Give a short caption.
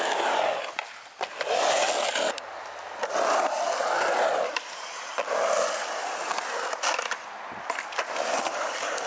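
Skateboard wheels rolling on a concrete skatepark bowl, the rolling noise swelling and fading again and again as the skaters ride up and down the transitions, with a few sharp clacks of the board.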